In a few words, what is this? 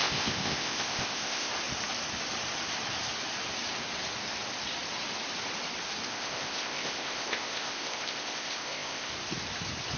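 rain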